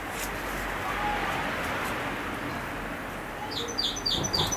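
A small bird calls a quick run of high, evenly spaced chirps, about four a second, starting near the end over a steady outdoor background hiss.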